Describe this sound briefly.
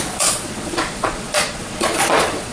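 Irregular small clicks and taps of makeup items being handled and set down, about a dozen in all.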